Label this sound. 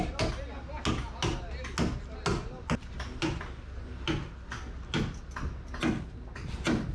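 hammer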